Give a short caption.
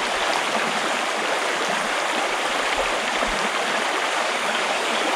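Shallow moorland stream running steadily over stones.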